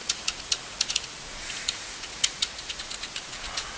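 Computer keyboard being typed on: a quick run of key clicks in the first second, then a few scattered keystrokes.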